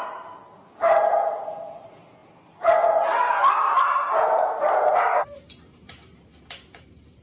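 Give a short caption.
Great Dane barking: three short deep barks.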